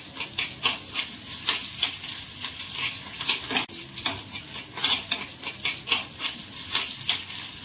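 Green chillies and mustard seeds sizzling in hot ghee in a small metal pan, stirred with a spoon that scrapes and clicks against the pan many times.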